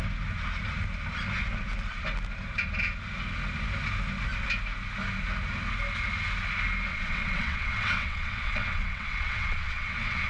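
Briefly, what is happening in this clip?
Diesel engine of a Mitsubishi Fuso Super Great tractor unit running steadily as the truck and trailer move slowly, heard from low on the trailer's side, with scattered short clicks and knocks.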